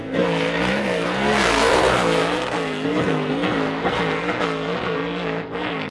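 Off-road race truck's engine at high revs as it charges past, its pitch wavering up and down about twice a second, loudest as it goes by about one and a half seconds in. It cuts off suddenly near the end.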